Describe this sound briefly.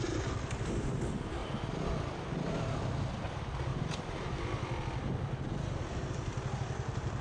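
Motorcycle engine running close by.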